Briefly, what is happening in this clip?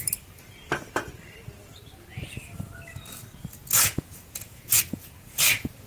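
Red amaranth stalks being chopped on a boti, a curved blade fixed upright on a wooden base.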